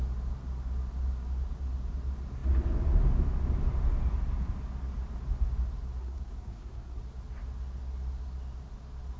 Ringaudai, Lithuania - Under a highway bridge
Highway bridge, recorded from below. Bridge structure is bumping and reverberating from the traffic passing by above and below the bridge. Recorded with ZOOM H5.
1 May 2020, 12:00